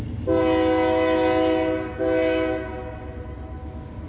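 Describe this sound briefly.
Diesel locomotive air horn sounding.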